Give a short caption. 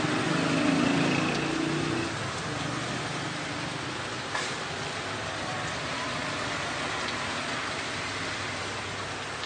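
Steady hiss of heavy rain falling and splashing on a waterlogged street.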